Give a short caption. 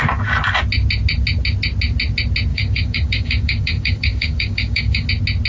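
Ticking of a 1970s Certina DS-2 mechanical watch movement, played through a timegrapher's speaker.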